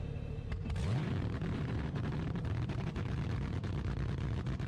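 Drag race car's V8 engine running loud and rough, with a brief rise in revs about a second in.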